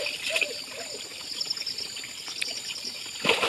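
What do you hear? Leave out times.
Muddy pond water splashing and sloshing as a man wades through it and sweeps a landing net, in irregular bursts. A high pulsed trill recurs now and then in the background.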